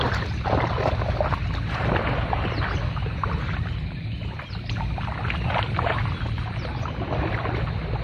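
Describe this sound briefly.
Water sloshing and splashing in an irregular run as a person wades through a shallow, weedy pond and sweeps a hand scoop net through the water.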